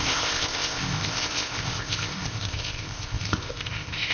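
Water poured from a plastic bottle into a hot pot of browned chicken and onions, with faint sizzling from the pan and a few small clicks near the end.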